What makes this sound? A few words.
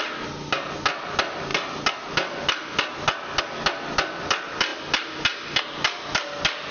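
hammer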